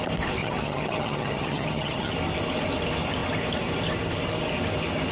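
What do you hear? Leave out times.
Aquarium filter running with circulating water trickling steadily over a faint low hum.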